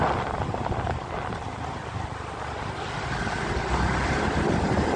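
Wind buffeting the microphone of a moving motorcycle, over a steady low rumble of engine and road.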